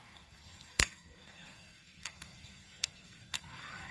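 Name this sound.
rooster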